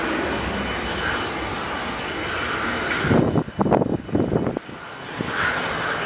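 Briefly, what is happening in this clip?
Embraer 190 jet airliner's twin General Electric CF34 turbofans heard as a steady rushing roar while it climbs out after takeoff.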